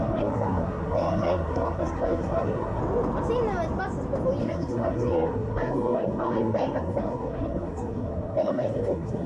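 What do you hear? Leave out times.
Engine drone and road noise inside a moving double-decker bus, with passengers' voices talking indistinctly throughout, the whole soundtrack pitched down.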